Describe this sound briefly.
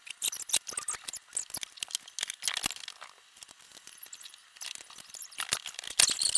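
Scattered metallic clicks and clinks of hand tools and bolts during mini BMX bike assembly.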